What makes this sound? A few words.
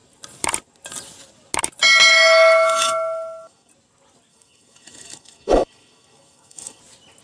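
metal bowl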